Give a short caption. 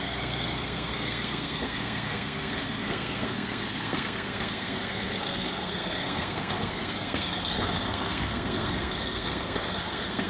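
Class 52 Western diesel-hydraulic locomotive D1015 hauling its train on the move, its twin diesel engines running steadily under the wheel noise.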